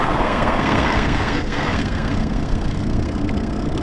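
Steady rushing ride noise of an e-bike on 4-inch fat tyres rolling over icy, snow-covered road, with wind on the microphone and a faint steady tone underneath.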